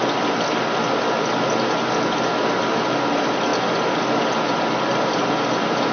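Aquarium filter and air bubbles running: a steady bubbling, trickling water noise with light crackles throughout.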